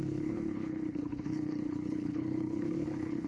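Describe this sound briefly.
Honda Win trail motorcycle with a swapped-in Yamaha Jupiter four-stroke single-cylinder engine, running under way at a fairly steady engine speed with only small rises and falls.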